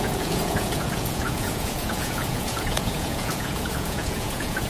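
Steady rain falling, with many short drop ticks close by.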